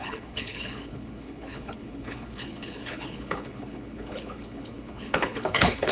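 Metal cookware and utensils clinking and knocking as pots and pans are handled on a stovetop. Scattered light knocks, then a louder cluster of clatter about five to five and a half seconds in.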